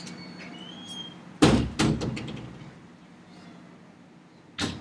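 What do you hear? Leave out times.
Knocks and clatter in a room.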